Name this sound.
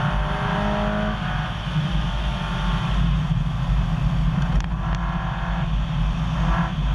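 rally car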